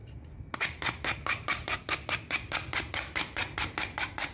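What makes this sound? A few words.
sandpaper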